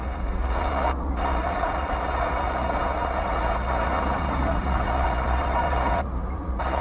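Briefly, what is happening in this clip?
Talking voices, sounding thin like a car radio, playing inside a moving car's cabin over a low engine and road hum.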